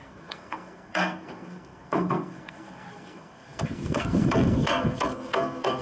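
A few scattered clicks and clacks, then a quick series of about six sharp wooden knocks, roughly three a second, over a low steady background hiss.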